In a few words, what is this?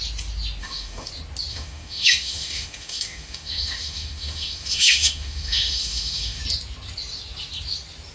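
bird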